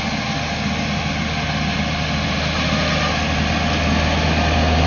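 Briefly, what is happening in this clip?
Yanmar AW70 combine harvester's diesel engine running steadily with a deep hum, growing louder as the machine comes close.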